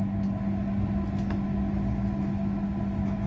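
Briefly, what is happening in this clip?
Steady electrical hum of a tram's onboard equipment heard inside the cab.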